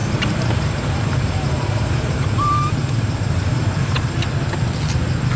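Steady low outdoor background rumble with a few faint ticks and one short whistle-like note about two and a half seconds in.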